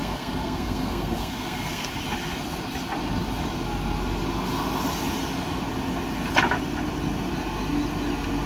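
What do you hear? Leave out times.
JCB 3DX backhoe loader's diesel engine running steadily while the backhoe digs soil and swings loads into a tipper truck.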